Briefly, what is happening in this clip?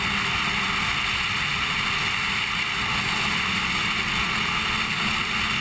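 Steady wind rush over a helmet-mounted camera on a Yamaha sportbike at road speed, with the bike's engine faint beneath it, its pitch drifting slowly up and down with the throttle.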